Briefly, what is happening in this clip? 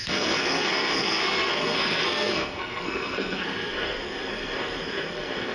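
Handheld gas torch being lit and run.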